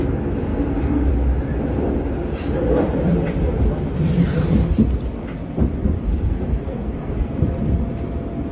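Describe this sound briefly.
Light-rail car running along the track, heard from inside the passenger cabin: a steady rumble with a low hum.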